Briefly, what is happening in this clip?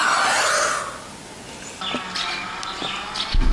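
A girl breathing in short, audible breaths.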